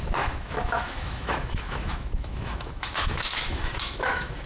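Irregular clicks, taps and light metallic clatter as hands work among the hoses and metal parts of a car's engine bay.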